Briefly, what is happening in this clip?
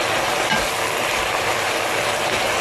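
Chicken strips and vegetables sizzling steadily in a hot wok.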